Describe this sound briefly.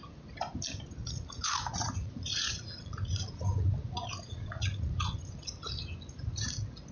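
Close-up chewing of a handful of nasi Padang (rice with fried toppings), a steady chewing rhythm with many short, sharp mouth clicks over it.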